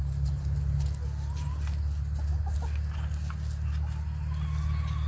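Domestic hens clucking, with two drawn-out calls, over a steady low rumble and a few light clicks and taps.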